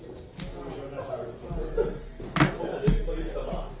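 Low talking with sharp knocks on a tabletop, a faint one early and two loud ones about half a second apart near the end.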